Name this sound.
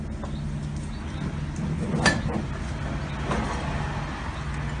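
cupboard door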